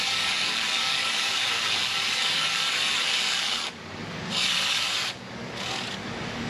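Milwaukee cordless electric ratchet running, first in one long run of about four seconds, then in three short bursts, as it spins snug locking-style 12 mm nuts off catalytic converter studs. The locking nuts are tight enough that they heat up as they turn.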